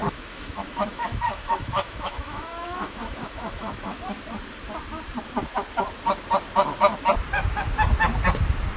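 Domestic geese honking in a long series of short calls, several a second, busiest in the second half. A low rumble comes in about seven and a half seconds in.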